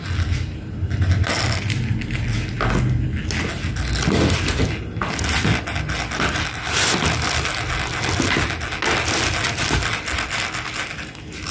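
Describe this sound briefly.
Plastic wrapping and cardboard crinkling and rustling irregularly under a cat's paws as it bats at a dangling string toy.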